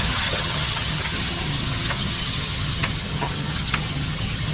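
Vegetables frying in oil and curry masala in a nonstick wok over a gas burner, a steady sizzle, while a wooden spatula stirs them, with a few sharp clicks of the spatula against the pan about three to four seconds in.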